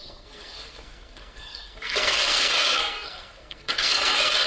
budapest, tüzolto utca, cleaning the street from snow and ice
in the morning - a group of man cleaning the street from snow and ice
international city scapes and social ambiences